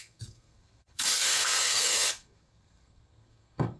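A hot, freshly annealed wire coil is plunged into a quench bath and hisses loudly for about a second, starting suddenly and then fading. A click comes just at the start and a sharp knock near the end.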